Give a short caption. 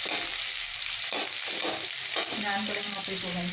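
Chopped onion and garlic sizzling in hot sunflower oil in an aluminium wok, the onion just added to the browned garlic, while a metal spoon scrapes and taps against the pan with each stir.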